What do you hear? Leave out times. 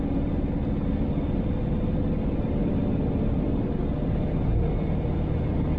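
Camper van driving at a steady speed, heard from inside the cab: a constant low rumble of engine and tyre noise.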